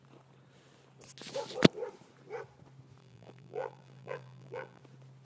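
A dog barking: four short barks in the second half. Just before them, a burst of noise ends in a single sharp knock, the loudest sound.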